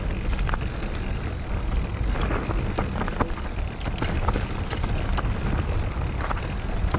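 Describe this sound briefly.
Mountain bike rolling fast down a dirt woodland trail: a steady rumble of wind on the microphone and tyres on the ground, broken by frequent sharp clicks and rattles from the bike.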